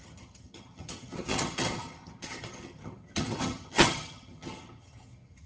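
Sheet-metal door panel rattling and knocking as it is lifted and seated into its notches. Several knocks, the loudest a little over three and a half seconds in.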